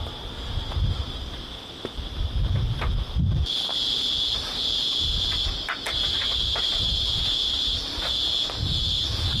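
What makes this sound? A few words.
insects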